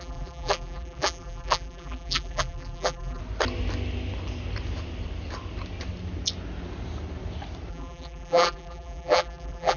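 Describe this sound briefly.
Close-miked chewing of crunchy stir-fried bean sprouts.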